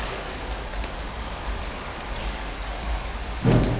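Steady hiss of rain falling outside, with a low rumble underneath.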